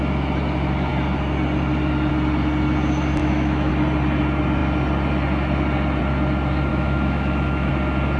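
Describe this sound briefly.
Diesel engine of a parked fire engine running steadily, a constant low drone with several steady tones.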